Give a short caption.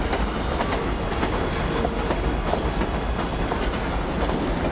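Kawasaki R211A subway cars rolling along an elevated steel structure, with the wheels clicking over the rail joints.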